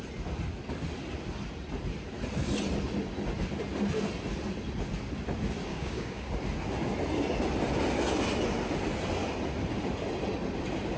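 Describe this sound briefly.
Freight cars rolling past close by at speed.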